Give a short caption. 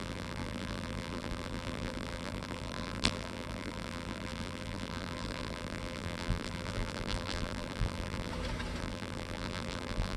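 Steady low room hum with a few faint steady tones. Over it come soft sounds of a cloth being worked over a guitar body's finish.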